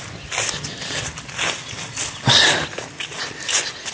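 Soft footsteps through wet grass, a few uneven steps about a second apart, the loudest a little past halfway.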